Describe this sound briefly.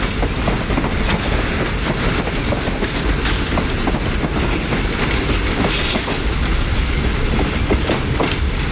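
Alco diesel locomotive train on the rails.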